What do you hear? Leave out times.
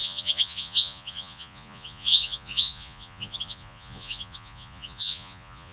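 European goldfinch singing: a continuous run of fast, twittering phrases with short pauses between them. The steady rush of a stream runs faintly underneath.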